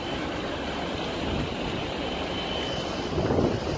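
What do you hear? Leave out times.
Steady roar of strong wind driving a wildfire, with wind buffeting the microphone.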